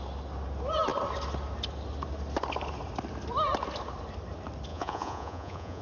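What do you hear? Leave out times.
Tennis rallies.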